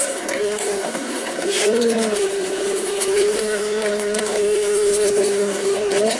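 A faint steady hum that holds one pitch with small wavers, with scattered light clicks and taps over it.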